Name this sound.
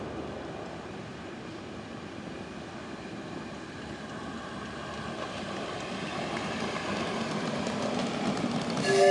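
steam locomotive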